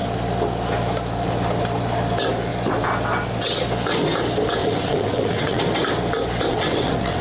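Food sizzling in a wok while a metal spatula stirs and scrapes it, with scattered clanks of metal on metal over a steady low hum.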